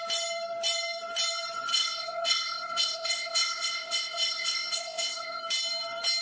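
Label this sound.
temple bell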